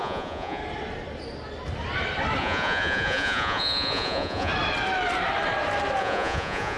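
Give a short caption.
Basketball dribbled on a gym's hardwood floor amid shouting voices.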